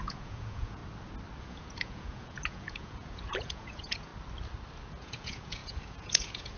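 Raccoon wading and foraging in a shallow pool, its paws splashing and squishing in water and mud, with scattered small drips and clicks. A sharp, louder click comes about six seconds in.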